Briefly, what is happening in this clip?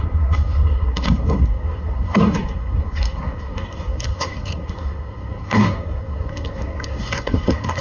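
Firewood logs being tossed down one at a time, each landing with a hard wooden knock.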